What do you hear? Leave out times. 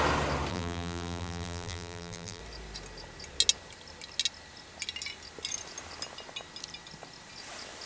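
A motor vehicle passing.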